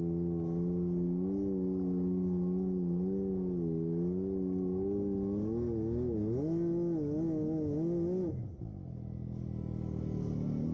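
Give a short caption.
Can-Am Maverick side-by-side engine running as it drives a rocky trail, its pitch rising and falling with the throttle.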